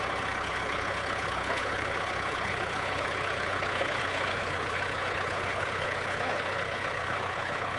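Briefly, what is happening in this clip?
Farm tractor's diesel engine idling steadily, with a few sharp knocks.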